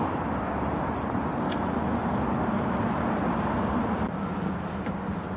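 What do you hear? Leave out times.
Steady outdoor road-traffic noise.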